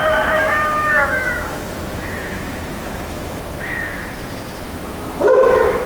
Soundscapes > Nature
Early morning countryside atmosphere.